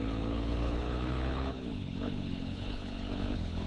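Yamaha WR155R's single-cylinder four-stroke engine pulling under throttle, its pitch rising slowly, then falling sharply a little under two seconds in and running on steadily at a lower pitch.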